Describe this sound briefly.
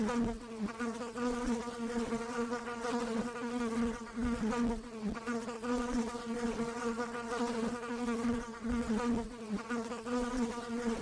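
Fly buzzing in flight: a steady, low-pitched drone of beating wings whose pitch wavers slightly.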